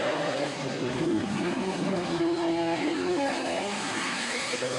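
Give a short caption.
Judd V8 hillclimb race car at full throttle. The engine note climbs and drops over and over as it shifts up through the gears.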